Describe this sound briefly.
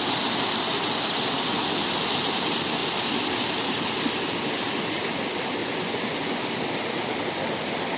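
Small waterfall spilling over a stone wall onto rocks: a steady rush of falling, splashing water.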